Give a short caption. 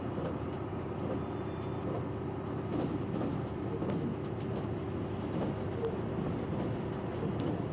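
Inside the cabin of a KiHa 261 series diesel railcar running along the line: a steady drone of engine and wheels on rail, with a constant low hum and a few faint clicks.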